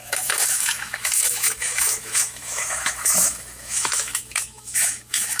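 Paper towels crinkling and tearing as they are pulled away from a baked starch brick by hand: irregular short crackles and rustles.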